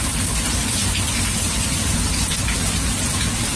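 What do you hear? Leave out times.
Steady rain falling, an even hiss with scattered louder drop taps and a low rumble underneath.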